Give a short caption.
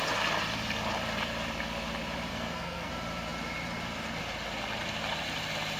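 Compact cab tractor's diesel engine running as the tractor is driven slowly. Its note is steady for most of the time.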